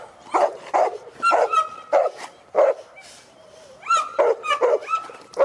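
Cane corsos barking excitedly in play: about ten short, loud barks at an uneven pace, with a few higher drawn-out yelps mixed in.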